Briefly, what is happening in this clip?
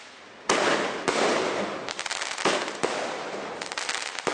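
Aerial fireworks exploding in a rapid barrage.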